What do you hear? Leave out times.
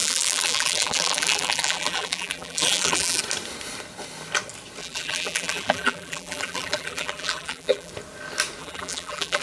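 Paper burrito wrapper crinkling as the burrito is handled, in several bursts.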